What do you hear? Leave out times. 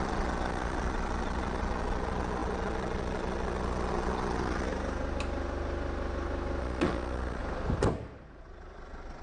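2005 Kia Sportage engine idling steadily with the hood open.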